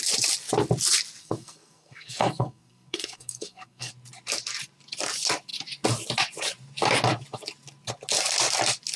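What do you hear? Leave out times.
Plastic shrink wrap and foil card packs being torn open and crinkled by hand, in many irregular bursts of tearing and rustling.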